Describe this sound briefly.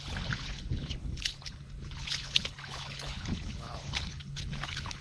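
Bare hands sloshing and squelching through shallow muddy water, groping in the mud with irregular splashes, over wind buffeting the microphone.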